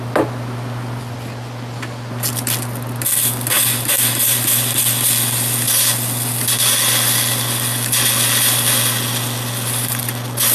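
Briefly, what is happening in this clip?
Hand spray bottle spritzing water onto a freshly soldered spoon joint to cool it, in a run of short, irregular hissing sprays.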